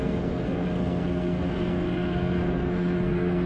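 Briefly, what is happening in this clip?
Outboard motor driving a small aluminium boat at a steady speed, one unchanging drone over the rush of water from the wake.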